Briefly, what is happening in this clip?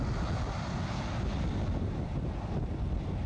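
Loud, steady jet noise from a four-engined jet airliner passing low overhead on final approach.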